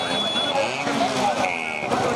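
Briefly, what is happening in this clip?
Men shouting and calling over the bullock carts of a rekla race.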